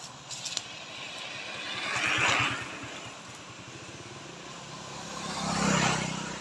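Two motor vehicles pass one after the other, each growing louder to a peak and then fading, about three and a half seconds apart. The first has a fast low engine throb.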